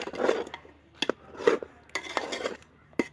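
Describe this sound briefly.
A metal utensil scraping and clinking against a cooking pot or dish in a run of short, uneven strokes, with sharp knocks between them, as when food is stirred or scooped.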